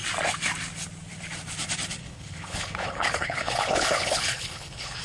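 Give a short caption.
Shallow water sloshing and splashing as a sack is dipped and emptied into it, in irregular surges with a few sharp splashes.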